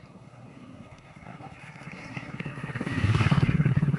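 A motorcycle engine running as the bike approaches and passes close by, its even firing growing steadily louder and loudest near the end.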